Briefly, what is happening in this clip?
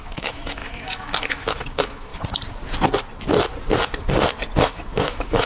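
Close-miked mouth sounds of eating shrimp and fish roe: wet chewing with many small clicks and crunches.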